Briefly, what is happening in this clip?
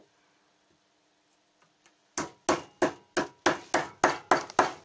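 Steel hammer driving a wooden-handled carving gouge into a block of wood.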